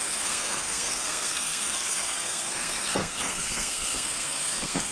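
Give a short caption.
Gas cutting torch hissing steadily as its flame cuts through a steel rail, throwing sparks and molten slag.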